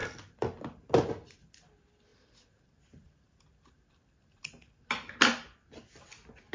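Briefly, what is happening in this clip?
Rustling and scraping of a thick braided cord handled against its cardboard form, in several short bursts, with scissors snipping through the cord.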